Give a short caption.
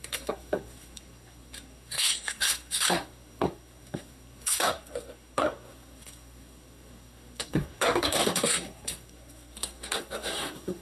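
Plastic and metal parts of a DBoys M4 CQBR SD airsoft rifle handled and taken apart: irregular clicks, clinks and knocks.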